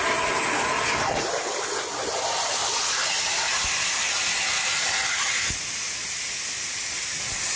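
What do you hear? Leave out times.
Hypertherm Powermax 65 plasma torch cutting 1/8-inch aluminum on a CNC table, a steady rushing hiss.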